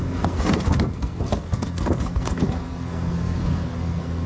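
Clicks and knocks of a plastic bait box being opened and handled on a kayak deck, mostly in the first half, over a steady low engine drone.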